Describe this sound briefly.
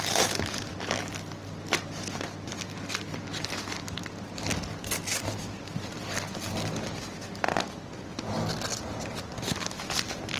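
Plastic packaging crinkling and rustling in uneven handfuls as hands unwrap it.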